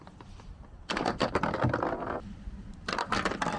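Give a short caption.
Handling noise from working solar panel cables with hand tools.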